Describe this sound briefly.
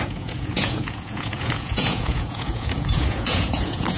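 Bicycle rolling slowly over a potholed, gravel-patched road.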